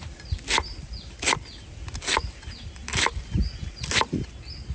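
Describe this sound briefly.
Steel cleaver chopping red cabbage on a wooden chopping board.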